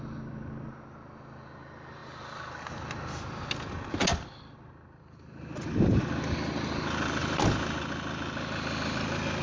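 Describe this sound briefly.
Ford Galaxy doors being opened and shut with the engine idling underneath: sharp handle and latch clicks and a series of door knocks and thuds.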